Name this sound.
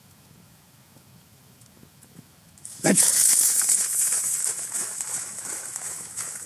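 brush rustling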